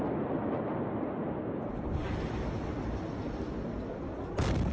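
The Beirut port explosion, a huge ammonium nitrate blast, recorded on a phone's microphone: a steady, dense rushing noise with faint crackles, then about four and a half seconds in the blast wave arrives as a sudden very loud boom that overloads the recording and keeps rumbling.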